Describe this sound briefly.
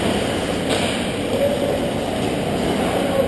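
Ice hockey rink during play.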